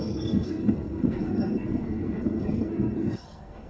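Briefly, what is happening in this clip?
Passenger train running along the rails, a loud low rumble heard from aboard.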